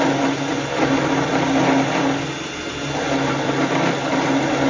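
Cheap 775 DC motor spindle running a 10 mm end mill, cutting a slot in metal: a steady motor hum under a rough, uneven cutting noise that eases slightly a couple of times as the feed changes.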